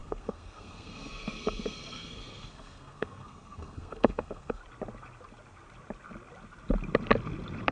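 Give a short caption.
Scuba diver breathing through a regulator underwater.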